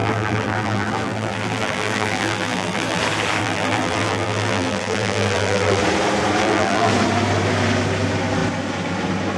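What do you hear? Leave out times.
Sikorsky S-61N helicopter, with twin turboshaft engines and a five-blade main rotor, lifting off and flying low overhead.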